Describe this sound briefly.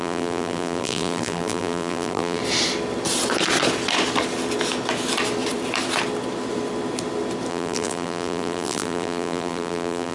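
Sticker sheets and paper being handled on a tabletop.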